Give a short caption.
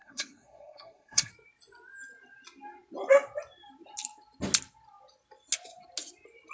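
Close-up eating sounds of a person eating with her hands: scattered wet mouth clicks, lip smacks and chewing, with fingers picking at rice and food on a plate.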